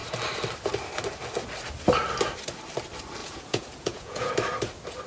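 Shaving brush working lather over a face: faint wet brushing with irregular soft clicks and taps, one sharper tick about halfway through.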